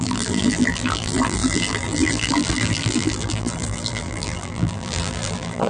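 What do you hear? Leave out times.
Hot rinse water sloshing inside a plastic ketchup bottle as it is shaken and poured out into a stainless steel sink, with light knocks of the bottle, while the ketchup residue is rinsed out.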